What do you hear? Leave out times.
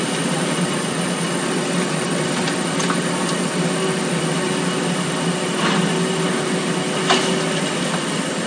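Feller buncher's diesel engine running steadily, heard from inside its cab, with a few brief knocks from the working machine.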